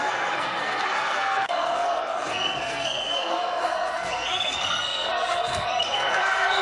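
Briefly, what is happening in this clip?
Indoor handball arena crowd noise with the ball bouncing on the court.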